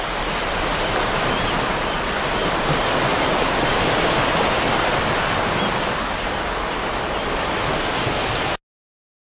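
Small waves washing over wet sand at the water's edge: a steady rush of surf that cuts off abruptly near the end.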